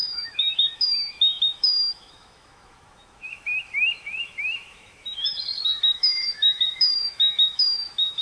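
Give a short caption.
Several songbirds singing at once: overlapping runs of short, high-pitched repeated chirps and quick trills, over a faint steady background hiss.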